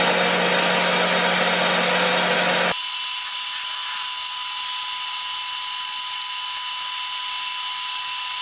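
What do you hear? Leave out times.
Metal lathe running, its cutting tool turning down and facing a metal rod: a steady machine whine, with the sound changing abruptly several times.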